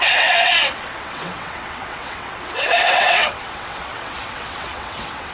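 Goat bleating twice: two short calls about two and a half seconds apart.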